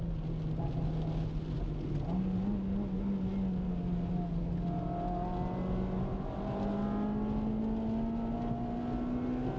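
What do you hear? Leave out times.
Honda Civic FD2 Type R's 2.0-litre i-VTEC four-cylinder engine heard from inside the cabin, worked hard at high revs on a rally stage. Its note rises under power and drops sharply at gear changes.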